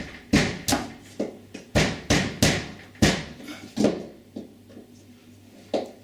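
A heavy-duty flat scraper knocking and prising against a uPVC door's glazing bead and frame to lever the bead out: a quick irregular run of sharp clicks and knocks for about five seconds, then one more near the end.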